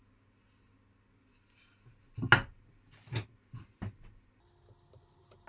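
A cherry board handled on a wooden workbench: several knocks as it is set down and shifted, the loudest about two and a half seconds in, then a few light ticks and clicks as it is marked with a pen.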